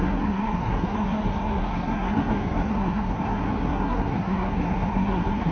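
Steady drone of standing locomotives running at idle, a constant low hum with a held tone through it.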